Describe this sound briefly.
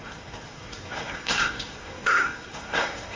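Hard plastic toy eggs clicking and tapping as they are handled, twisted and pried at to open them: a few sharp, separate clicks, about six in all, with quiet between.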